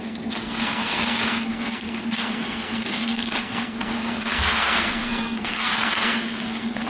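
A rake dragging dry fallen leaves and dead grass across the ground in repeated strokes about a second apart, each a crackling, rustling swish.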